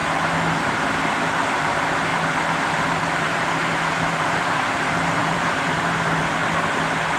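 Steady rushing noise of a running fan, with a faint low hum that comes and goes.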